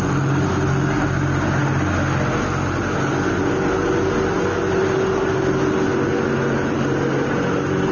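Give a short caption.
Ro-Ro car ferry's diesel engines running under way: a steady, loud low drone with wind and water noise over it.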